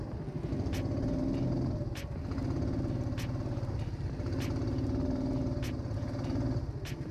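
Boat engine running steadily under way, loud, its level swelling and dipping slightly, with a sharp light tick about every second and a quarter.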